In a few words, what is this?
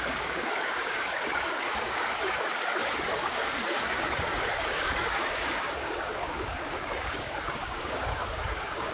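stream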